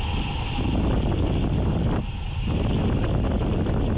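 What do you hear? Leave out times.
Heavy wind buffeting on the microphone of a road bike descending at speed.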